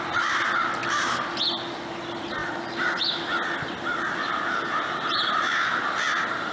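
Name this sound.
crow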